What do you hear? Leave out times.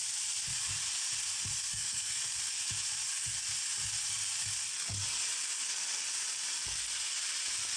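Kitchen knife cutting onion on a wooden cutting board.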